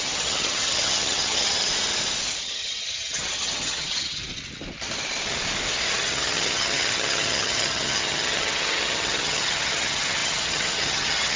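Ryu RDH 50 electric demolition hammer running under load, its chisel hammering into a reinforced concrete floor slab. It eases off briefly twice, around two and four seconds in, then runs on.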